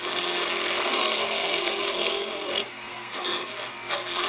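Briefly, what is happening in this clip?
A freshly sharpened 3/4-inch Robert Sorby skew chisel shaving a square wooden blank round on a spinning lathe.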